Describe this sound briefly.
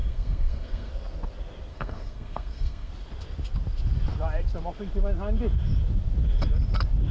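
Wind buffeting the microphone with a steady low rumble, over the crunch and thud of boots plunging through deep snow on a steep climb.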